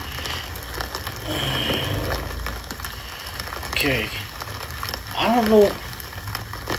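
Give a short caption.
Steady patter of rain on a street, played from a livestream, with short bursts of voices now and then.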